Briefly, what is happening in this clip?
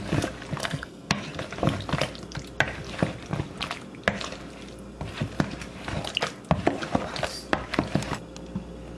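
A hand stirring slices of kingfish through oil and chopped onions, peppers and tomatoes in a plastic bowl: a rapid, irregular run of wet clicks and slaps as the oily pieces are turned over.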